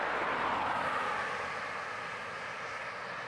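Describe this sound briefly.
Cars passing one after another on a two-lane road.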